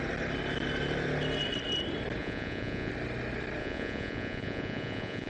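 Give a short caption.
A TVS Apache RR 310's single-cylinder engine runs steadily under road and wind noise while riding through town traffic. Vehicle horns honk over it.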